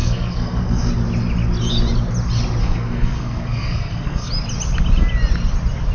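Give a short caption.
Many small birds chirping and whistling in short calls throughout, over a constant low rumble on the microphone.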